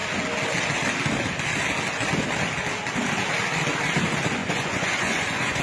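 Fireworks crackling without a break, many small bursts running together into a dense rattle.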